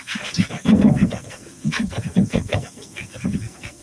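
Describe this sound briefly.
Gloved hand rubbing and wiping wet paint in swirls across a steel cabinet door panel.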